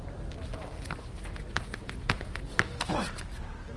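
A men's hammer throw through its turns: a few sharp taps that come slightly quicker each time, then a short falling cry about three seconds in, near the release.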